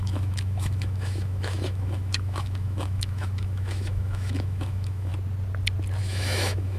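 Close-miked chewing of a mouthful of raw-fish and vegetable salad: irregular wet clicks and crunches, over a steady low electrical hum. A short hiss of breath comes about six and a half seconds in.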